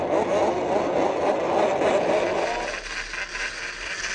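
Several racing snowmobile engines running together, a dense, wavering engine sound that drops noticeably in level about three seconds in.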